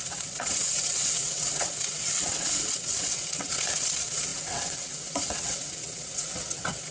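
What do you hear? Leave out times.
Vermicelli and rice sizzling in hot oil in a stainless steel pot while a wooden spoon stirs them, with many short scrapes and clicks of the spoon and grains against the pot.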